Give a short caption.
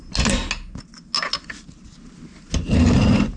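Steel washers and a steel pipe axle clinking and knocking irregularly as caster wheels and washers are handled and slid onto the axle by hand; many of the clinks ring briefly.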